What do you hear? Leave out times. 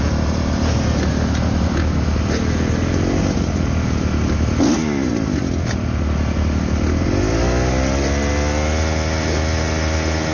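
Dirt bike engines: one idles close by with a steady low drone.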